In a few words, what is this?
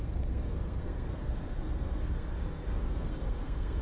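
pistol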